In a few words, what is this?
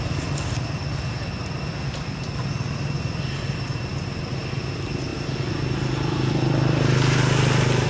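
vehicle engine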